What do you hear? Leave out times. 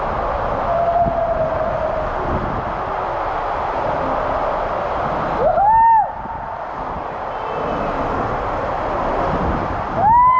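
Water rushing and a raft rumbling down an enclosed tube waterslide.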